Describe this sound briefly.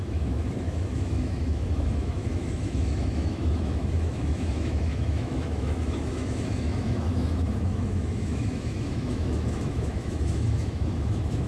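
Intermodal freight train passing at close range: a steady, loud rumble of steel wheels on rail with the clickety-clack of the cars, its brakes applied on the descent.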